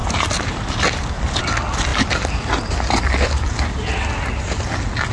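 Footsteps crunching on gravel and dirt at a walking pace, irregular short crunches over a low rumble of wind and handling on the phone microphone.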